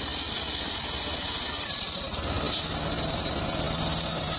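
The engine of a homemade circular sawmill running steadily at an even level, with a low hum that fades in and out.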